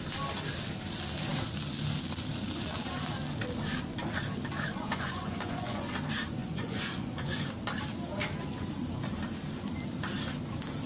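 Diced beef sizzling on a hot steel teppanyaki griddle: a steady frying hiss, broken by scattered sharp clicks and scrapes of metal spatulas on the plate.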